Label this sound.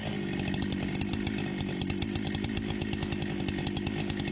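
chainsaw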